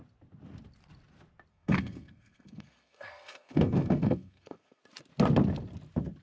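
Firewood logs tossed one at a time into a plastic sled, landing with three heavy thunks about a second and a half apart.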